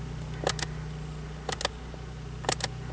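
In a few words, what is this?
button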